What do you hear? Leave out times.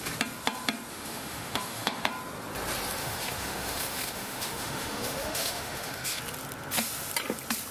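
Shredded old-pumpkin pancake batter sizzling in oil on a hot griddle.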